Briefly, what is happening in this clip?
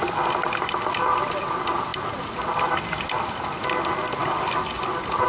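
Water heard underwater.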